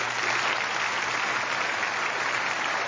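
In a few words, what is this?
applause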